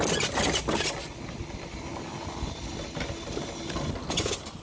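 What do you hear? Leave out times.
Boom BD578Z electric motorbike riding slowly, its rear hub motor whining under a rattly, mechanical noise. The whine fades as the bike slows.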